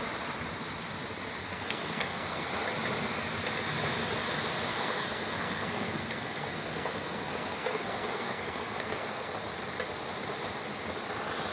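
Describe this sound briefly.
Heavy rain pouring down steadily, a dense even hiss of downpour on pavement and surfaces.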